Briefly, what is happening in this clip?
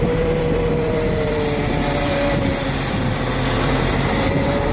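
DOK-ING MV-10 mine clearance vehicle's diesel engine running steadily.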